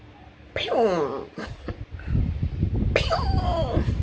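Two short vocal outbursts from a person, about two seconds apart. Each starts suddenly and slides down in pitch. A low rumbling handling noise runs under the second half.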